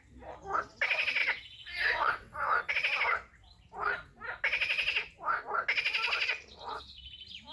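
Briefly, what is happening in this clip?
Frogs calling.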